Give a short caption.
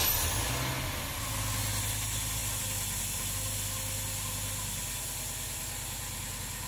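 Freshly built 2.4-litre Audi inline five-cylinder engine with 13:1 BMW pistons, just started.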